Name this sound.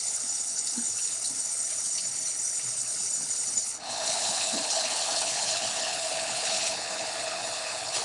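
water tap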